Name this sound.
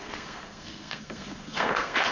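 newspaper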